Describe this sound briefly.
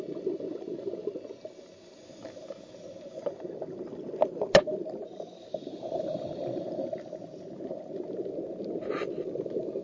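Underwater sound of a scuba diver breathing through a regulator.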